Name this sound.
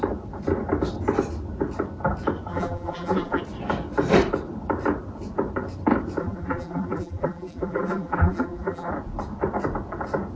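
fireworks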